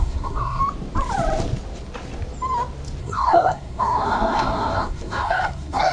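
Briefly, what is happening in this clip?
Belgian Malinois puppies whimpering in a string of short, high whines, several falling in pitch.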